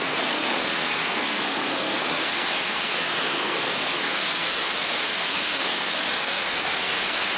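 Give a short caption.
Small engine of a custom-built yard mower running steadily.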